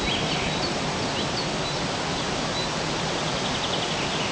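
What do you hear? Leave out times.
Steady low rush of wind, with faint bird chirps and trills coming through a few times.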